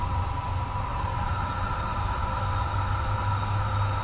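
Steady flight-deck noise of an Airbus A350 as engine number 2 runs through its auto start just after light-up: a low drone with a few steady whining tones and a hiss of air.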